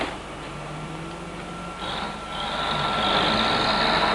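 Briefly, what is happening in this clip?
A box truck driving off: its engine runs with a low hum.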